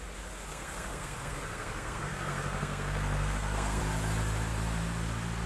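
A light truck approaching and passing on a wet road, its engine hum growing to a peak about three to four seconds in, with tyres hissing on the wet surface. A motorcycle goes by at the same time.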